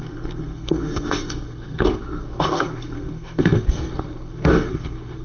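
Handling noise of a trading card and its plastic holder: scattered short clicks and rustles of plastic, with one sharper knock near the end.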